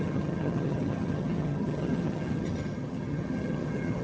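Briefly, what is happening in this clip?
Tank cars of a freight train rolling past at steady speed: a continuous rumble and rattle of steel wheels on rail, with faint steady high tones above it.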